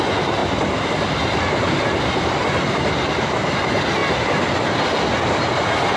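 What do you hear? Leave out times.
Passenger train coaches passing at speed close by: a loud, steady noise of wheels running on the rails.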